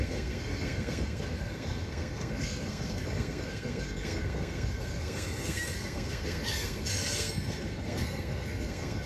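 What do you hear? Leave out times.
Freight train of boxcars rolling past at a grade crossing: wheels rumbling and clattering over the rails, with a thin steady high squeal from the wheels.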